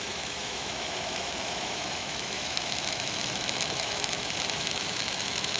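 Hot dogs sizzling in a frying pan on a small coal-fired stove: a steady hiss that grows a little louder about halfway through.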